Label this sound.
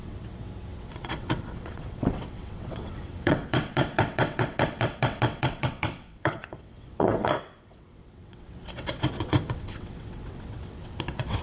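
chisel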